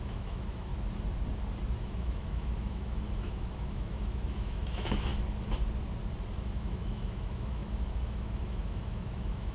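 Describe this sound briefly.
Trimming and handling a spun deer-hair fly head.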